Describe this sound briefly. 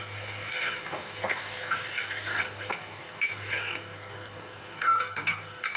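Steel ladle stirring black chickpeas and masala frying in a pressure cooker.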